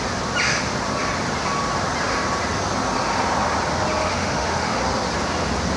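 Steady outdoor background noise, like distant traffic and breeze, with a short high chirp about half a second in and a faint repeated high note throughout.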